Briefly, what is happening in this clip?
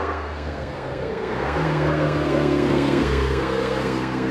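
Ford Mustang Shelby GT350 prototype's 5.2-litre flat-plane-crank V8 accelerating hard past on track, its note climbing and staying loud.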